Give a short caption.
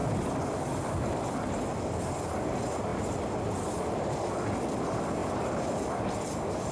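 East Rail Line electric multiple-unit train running past on curved track.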